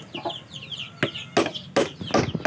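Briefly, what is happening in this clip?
Chickens peeping and clucking throughout, a fast, continuous stream of short high chirps.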